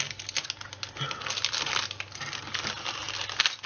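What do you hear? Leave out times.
Plastic packaging crinkling and rustling as plastic model-kit sprues are handled and turned over close to the microphone, with uneven crackles throughout.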